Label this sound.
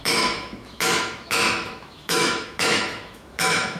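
hammer and chisel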